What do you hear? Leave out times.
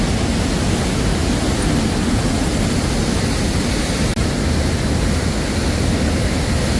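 Steady rushing of a waterfall cascading over rock ledges.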